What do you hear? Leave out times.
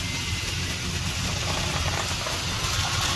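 N scale Amtrak model trains running close by: a steady hissing rattle of small metal wheels on the rails, with a faint motor whine.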